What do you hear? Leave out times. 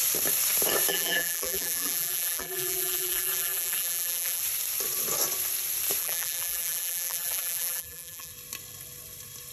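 Dried sprats, onions, garlic and green chillies sizzling in oil in a stainless steel pan, stirred with a metal spoon that scrapes and clinks against the pan in repeated strokes.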